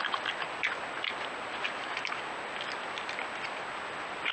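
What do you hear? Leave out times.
European badger crunching peanuts: a run of short, irregular crunches, a pause.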